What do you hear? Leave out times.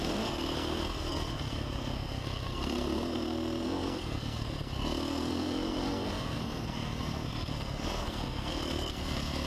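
Dirt bike engine being ridden hard off-road, its pitch climbing and dropping again and again as the rider works the throttle through the gears.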